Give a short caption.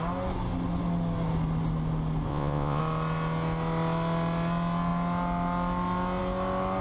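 Spec Miata race car's four-cylinder engine heard from inside the cockpit, running hard at high revs with its pitch climbing slowly under load.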